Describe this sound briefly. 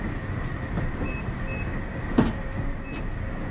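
Stepmill stair climber running.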